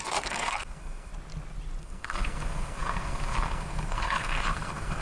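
Coffee poured from a plastic bottle into a plastic cup, splashing for about a second. About one and a half seconds in, a louder steady noise with a low rumble takes over.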